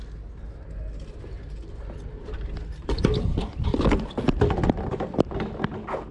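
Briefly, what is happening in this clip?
A BMX bike rolling over skatepark concrete, with a steady rumble from the tyres and a run of sharp knocks and rattles from the frame, chain and pedals as the rider throws and lands tricks.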